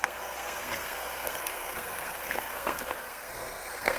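Pancake batter of eggs, milk and flour being beaten in a bowl: a steady mixing noise that starts just after the beginning, with scattered small knocks.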